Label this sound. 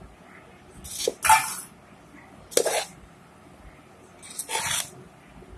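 spatula stirring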